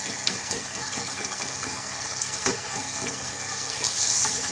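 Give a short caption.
Beef keema simmering in oil and liquid in a pot, a steady bubbling sizzle.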